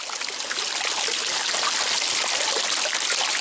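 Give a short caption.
Fountain water splashing steadily into a basin.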